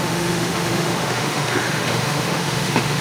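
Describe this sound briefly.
Steady low hum of an idling engine over an even background hiss.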